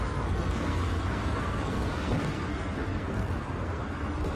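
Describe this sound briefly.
Skoda Felicia pickup's 1.3-litre petrol engine and tyre noise while driving slowly, heard from inside the cab.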